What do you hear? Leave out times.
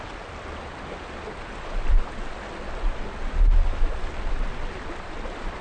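Steady outdoor hiss of flowing river water.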